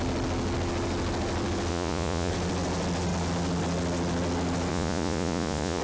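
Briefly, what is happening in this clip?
Bell 206 L4T TwinRanger helicopter approaching to land: a fast rotor beat over a steady twin-turbine hum. It grows louder as the helicopter comes overhead.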